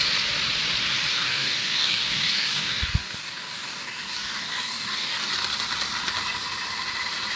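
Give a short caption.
Several N-scale model trains running on a layout, a steady high whir of small motors and wheels on rail.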